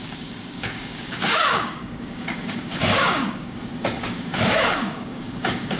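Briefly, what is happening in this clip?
Air impact wrench taking the lug nuts off the Lincoln Town Car's stock wheels.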